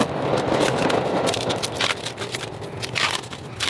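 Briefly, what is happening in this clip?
Tough bamboo-shoot husks being torn and stripped off by hand: irregular sharp crackles and snaps.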